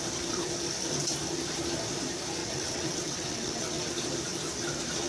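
Aquarium water running in the background: a steady trickle of water with a low, even hum, most likely from tank filtration. A single light click comes about half a second in.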